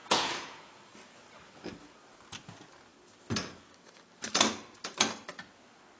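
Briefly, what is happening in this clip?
Apartment entry door being opened and handled.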